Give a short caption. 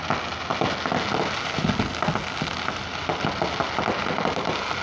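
Fireworks display going off: sharp bangs in quick, irregular succession over a dense crackle of bursting shells.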